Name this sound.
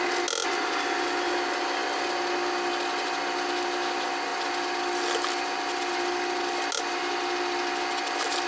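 hum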